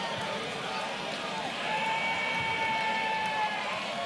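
Crowd voices chattering and calling out, with one long held call in the middle.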